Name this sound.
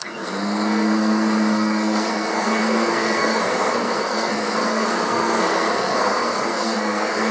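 vacuum cleaner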